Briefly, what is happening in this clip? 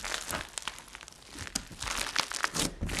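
Thick, bumpy-textured slime being squeezed and kneaded by hand, giving a dense run of crackling and popping.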